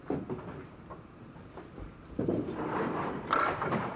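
A candlepin ball drops onto the wooden lane with a low thud about two seconds in and rolls with a building rumble, ending in a sharp clack near the end as it reaches the pins.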